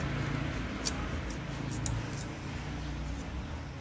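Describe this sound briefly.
Cleaver shaving the rind off a pumpkin on a wooden cutting board: a handful of short, sharp cuts and knocks of the blade, spaced irregularly.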